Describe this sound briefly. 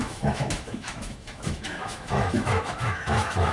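A large dog panting rapidly.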